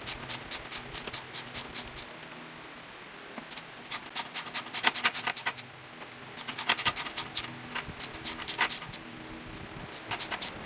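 Socket ratchet clicking in quick runs of several clicks a second, in four spells with short pauses, as the 10 mm nut on a car battery's hold-down bracket is backed off.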